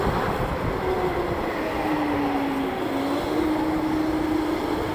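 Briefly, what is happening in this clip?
Electric rental go-kart running at speed. The high whine of its motor rises and falls with the throttle through the corners, over a steady rumble from the kart on the concrete track.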